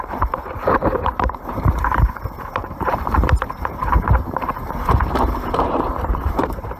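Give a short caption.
YT Capra full-suspension mountain bike running fast down a dirt forest trail: tyres rumbling over the ground with irregular sharp knocks and rattles as it hits bumps and roots.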